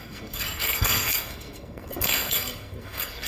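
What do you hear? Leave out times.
A Wudang monk spade being swung and spun, its metal blade and hanging metal rings clinking and jangling in quick, irregular bursts.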